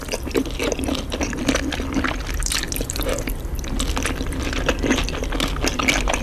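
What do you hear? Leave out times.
Close-miked eating of sauce-coated spicy chicken feet: wet, sticky biting, chewing and sucking with many small wet clicks, over a steady low hum.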